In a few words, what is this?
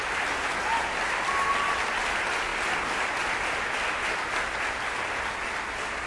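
audience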